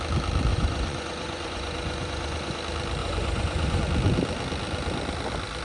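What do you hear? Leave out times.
New Holland 3630 tractor's diesel engine running steadily.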